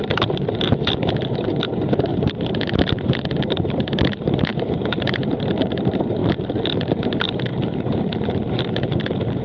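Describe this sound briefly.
Steady wind rush over the microphone, with the rattle and sharp knocks of a cyclocross bike ridden over rough ground.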